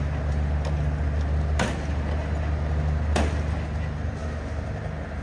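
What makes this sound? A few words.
cutoff saw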